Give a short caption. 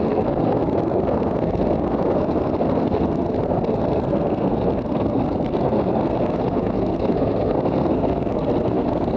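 Steady wind rushing over the microphone of a Honda CB400 Super Bol d'Or motorcycle ridden at an even speed, with the bike's inline-four engine running beneath it.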